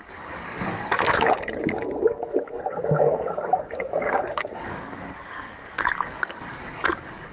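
Seawater splashing and sloshing against a camera held at the surface by a swimmer, with a loud splash about a second in, muffled gurgling while it is underwater, and two sharp splashes near the end.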